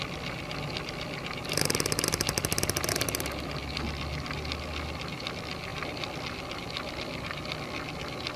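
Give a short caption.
End-credits sound bed.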